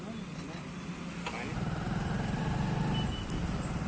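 A motorcycle engine starts about one and a half seconds in and then runs with a steady low beat.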